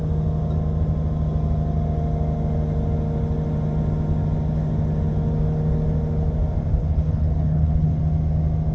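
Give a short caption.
Excavator's diesel engine idling at a steady speed, a constant low hum.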